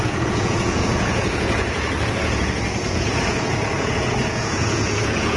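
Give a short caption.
Bus engine running close by, a loud steady engine noise.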